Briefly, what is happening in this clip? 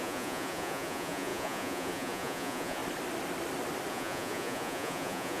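Steady outdoor background noise, an even rush with no distinct events.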